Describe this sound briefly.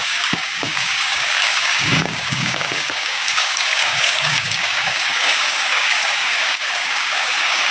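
Heavy rain falling steadily.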